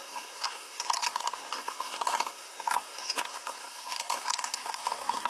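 Light, irregular clicks and taps of lightweight PVC cabinet panels being handled and slotted together, in small clusters.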